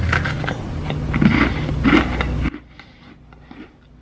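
Close-up crunching and chewing as a bite is taken from an apple pie Oreo sandwich cookie, loud and crackly for about two and a half seconds, then dropping to faint chewing.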